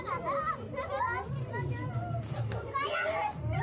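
Several children shouting and calling out excitedly as they play, with adults talking among them.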